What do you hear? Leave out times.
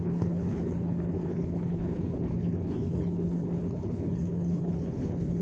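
Steady roar of an airliner's turbofan engines and rushing air, heard inside the cabin on descent for landing, with a steady low hum under it.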